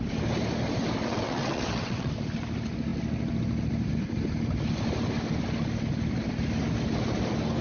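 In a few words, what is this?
waves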